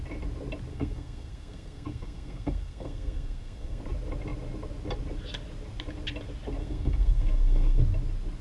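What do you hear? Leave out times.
Tennis ball strikes and bounces on a hard court, heard faint from a distance.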